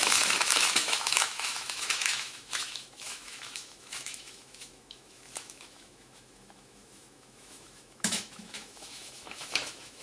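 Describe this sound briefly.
Paper being crumpled by hand close to the microphone, in three long crinkling bursts.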